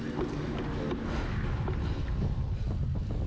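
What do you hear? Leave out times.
Strong wind buffeting the microphone, a dense low rumble that gusts up and down, with scattered light knocks and rattles over it.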